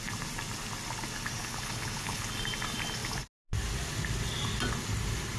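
Poddo luchi deep-frying in moderately hot oil in an iron kadai: a steady bubbling sizzle with small crackling pops. The sound breaks off for a moment just before three and a half seconds in, then carries on, with one light click about four and a half seconds in.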